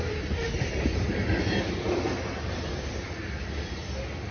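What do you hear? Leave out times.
Loaded coal cars of a freight train rolling steadily past, steel wheels rumbling on the rail and clicking over the rail joints in a running clickety-clack.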